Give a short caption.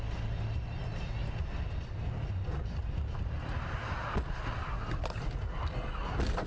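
Steady low road and engine rumble of a car at motorway speed.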